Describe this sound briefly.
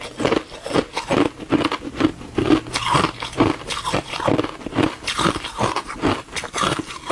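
Hard ice being bitten and chewed, close to a clip-on microphone.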